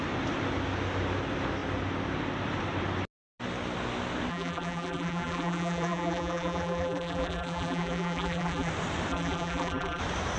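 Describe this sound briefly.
Diesel railcar express train approaching and passing close: its diesel engines run under a steady din of rail noise.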